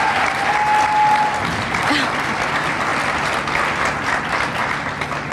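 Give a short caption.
Audience applauding.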